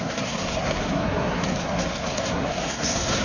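Foil snack bag crinkling and rustling as it is tugged at to tear it open, over a steady low electrical hum.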